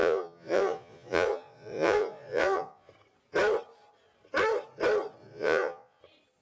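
A dog barking in quick runs of short, sharp barks: six in a row, a single bark, then three more, and another starting near the end.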